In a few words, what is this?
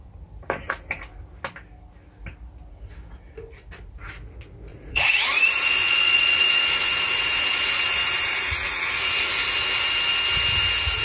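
angle grinder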